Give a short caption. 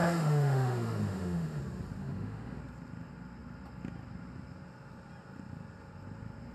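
Small 4x4 off-roader's engine revving up and dropping back again and again as it pushes through a muddy water pit.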